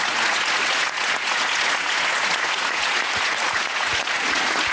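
Large theatre audience applauding steadily. About three seconds in, a regular low thumping joins the clapping at roughly two or three beats a second.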